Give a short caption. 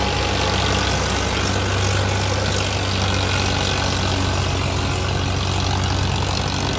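Tractor diesel engine running steadily, a deep low drone with noise above.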